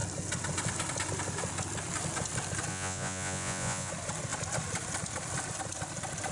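An engine idling steadily: a low hum with a fast, even ticking over it.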